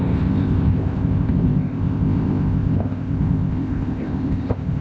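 Amphibious duck boat's engine running steadily while under way on the water, a constant low drone, with wind buffeting the microphone.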